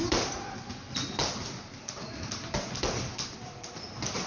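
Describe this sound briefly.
Gloved punches landing on a hanging heavy bag in quick, irregular flurries of thuds, in a large echoing gym hall.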